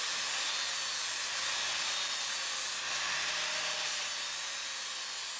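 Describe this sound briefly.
Angle grinder grinding metal off a tab on a cross member, a steady hiss of disc on metal with a motor whine that dips and rises as the disc bites.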